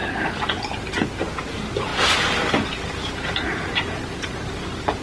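Close-miked chewing of a juicy piece of beef steak: soft, wet mouth clicks and smacks, with a short louder noisy rush about two seconds in.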